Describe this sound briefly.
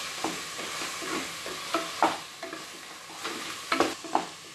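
Wooden spatula stirring chicken in an aluminium pressure cooker, knocking and scraping against the pot over a steady sizzle of frying masala.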